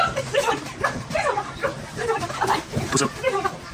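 Short, wordless vocal sounds from people bouncing on trampolines, broken into many brief, uneven bits.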